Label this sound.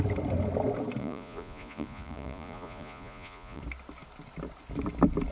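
scuba bubbles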